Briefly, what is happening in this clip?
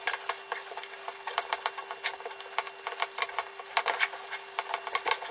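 Hands kneading and pressing raw mince mixed with chopped onion and carrot on a plate.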